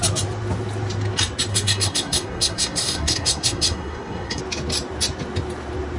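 Ratchet wrench clicking and metal parts knocking while bolts are turned on an electric dirt bike's swingarm and motor mount, as a rapid, irregular run of sharp clicks over a faint steady hum.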